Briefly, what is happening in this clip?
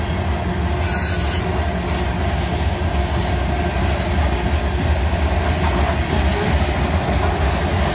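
Covered hopper cars of a long freight train rolling past: a steady, loud noise of steel wheels on the rails, heaviest in the low end.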